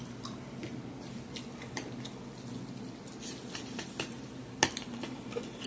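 Chopsticks clicking and tapping against a bowl while stirring ramen noodles, with soft chewing; the sharpest taps come about four and a half and five and a half seconds in, over a low steady hum.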